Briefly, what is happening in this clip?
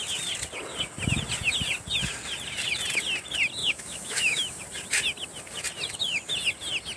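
A flock of young white Leghorn chickens peeping continuously, a dense stream of quick, high, down-sweeping cheeps.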